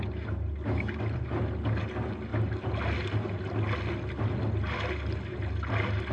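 Hands paddling a prone paddleboard at a sprint: repeated splashes of arm strokes over the steady rush of water along the board, with a continuous low rumble underneath.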